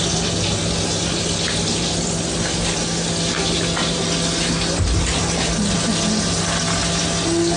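Steady background noise with a constant low hum, broken by a few faint clicks and a soft thump about four and a half seconds in.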